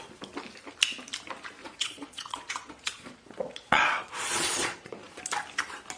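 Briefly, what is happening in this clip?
Close-miked eating: a person chewing oyster mushrooms from a tomato noodle soup.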